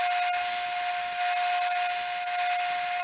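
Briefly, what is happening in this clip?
Belt grinder running with a steady whine while the rusty steel of an old circular saw blade is pressed against the belt to shape a hoe blade, giving a continuous grinding hiss.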